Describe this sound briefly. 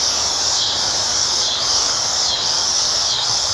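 A steady, high-pitched insect chorus.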